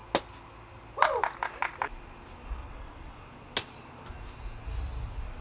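A few sharp clacks and knocks, bean bags striking the toss board: one early, a quick cluster of several about a second in, and single ones later. A low wind rumble on the microphone rises near the end.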